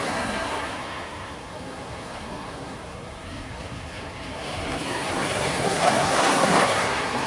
龍門港, Koto island - Small pier
Small pier, Sound of the waves
Zoom H2n MS +XY
Lanyu Township, Taitung County, Taiwan